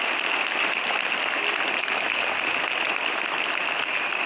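A crowd applauding, many hands clapping at once, easing off slightly near the end.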